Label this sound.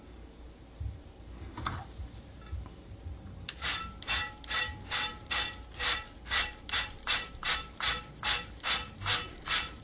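spray bottle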